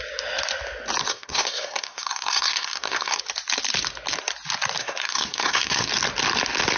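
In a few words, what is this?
card pack wrapper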